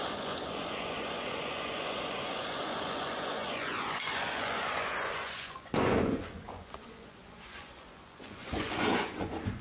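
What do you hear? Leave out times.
Hand propane torch hissing steadily as it heats the trimmer's clogged exhaust spark arrestor screen red hot to burn off carbon.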